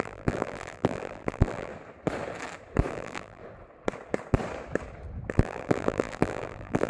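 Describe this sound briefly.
Harald Nyborg 'Operaen' consumer firework battery, 104 shots in 23 mm tubes, firing.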